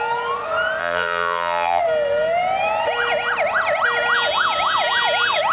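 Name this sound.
ambulance siren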